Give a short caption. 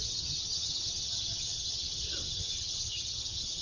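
Steady, high-pitched chorus of summer insects, with a low rumble of wind or handling underneath.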